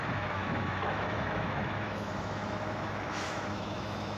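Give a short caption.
Diesel engines of a Komatsu PC200 excavator and a Ford L9000 dump truck running steadily while the excavator works.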